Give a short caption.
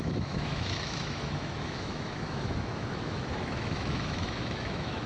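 Heavy storm surf and strong wind make a steady, continuous noise, with a vehicle engine running underneath, likely the beach quad ATV.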